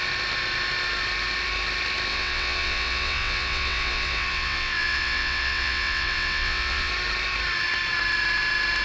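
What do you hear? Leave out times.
Electric motor and rotor drive of an MJX F645 RC helicopter whining steadily, as heard from its onboard camera in flight. The pitch steps up and down several times as the throttle changes.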